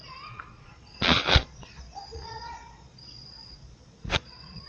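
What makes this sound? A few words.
insect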